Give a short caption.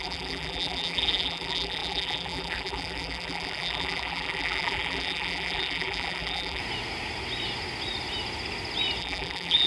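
Bush ambience.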